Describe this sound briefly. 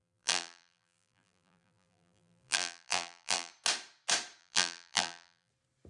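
Steel hammer striking the metal seat mechanism of an office chair beside the gas cylinder's socket, to knock the stuck cylinder loose.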